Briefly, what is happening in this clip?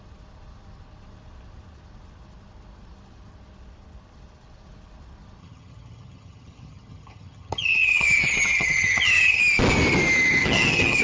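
A 1.1-inch, 56-shot firework cake firing.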